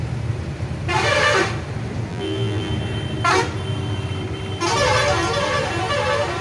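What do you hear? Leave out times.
Street traffic with a vehicle horn.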